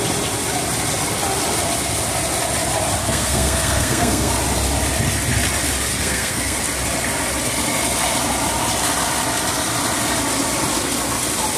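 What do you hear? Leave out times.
Steady rushing background noise that holds an even level throughout, with no distinct knocks, calls or other events.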